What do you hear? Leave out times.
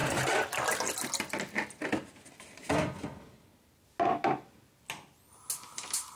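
Water poured and splashing into a glass measuring cup and a metal saucepan, in several separate pours with short gaps.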